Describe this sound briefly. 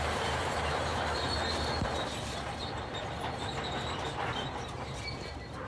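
Heavy earthmoving machinery running.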